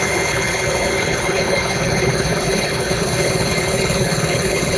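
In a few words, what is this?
machine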